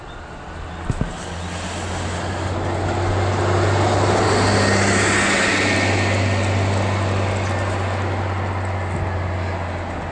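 A bus passing on the road: a steady low engine drone with tyre noise that swells to a peak about halfway through, then slowly fades. Two sharp knocks about half a second in.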